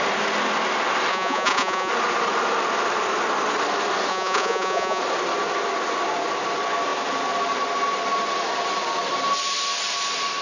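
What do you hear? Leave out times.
Older, pre-VVVF Keihan Railway electric train.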